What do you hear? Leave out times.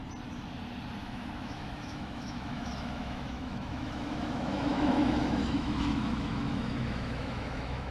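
A vehicle running on a paved road.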